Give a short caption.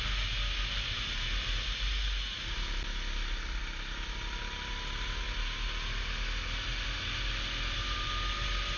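Go-kart engine heard from onboard the kart, revving up along the straights and dropping in pitch as the driver lifts for the corners.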